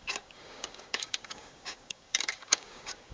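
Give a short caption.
Crescent wrench clicking and clinking against the metal clamp nuts and bracket of a rooftop antenna mount as the clamps are loosened. It is an irregular run of sharp metallic clicks.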